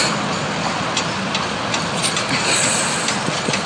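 A West Highland White Terrier and a Yorkshire Terrier scuffling on grass: faint, scattered clicks and soft rustles, with a few short low sounds near the end.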